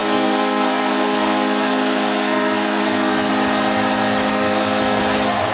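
Arena horn sounding one long steady blast, marking the home team's win, over a cheering crowd; it starts just after the opening and cuts off near the end.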